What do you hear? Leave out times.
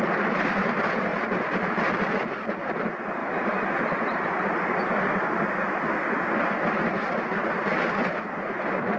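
Engine noise from an Airbus A350-900's Rolls-Royce Trent XWB turbofans at climb thrust, heard from the ground as the airliner climbs away: a steady jet roar with scattered crackles.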